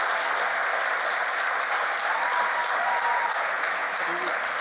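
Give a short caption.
Large audience giving a standing ovation: dense, sustained clapping that starts suddenly, with scattered whoops and calls rising above it.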